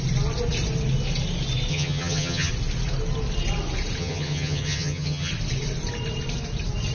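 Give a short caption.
Tap water running onto hands and into a washbasin as soap is rinsed off, a steady splashing hiss that starts a moment in.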